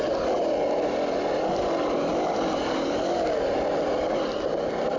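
Skateboard wheels rolling fast on smooth skatepark concrete, heard close to the board: a loud, steady rolling noise with a hum that wavers slightly up and down in pitch.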